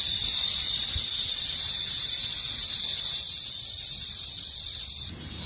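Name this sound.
insects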